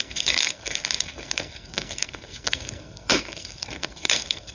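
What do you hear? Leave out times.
Blocks of dyed gym chalk being squeezed and broken apart by hand, crumbling with dry crunches and sharp crackles in irregular bursts.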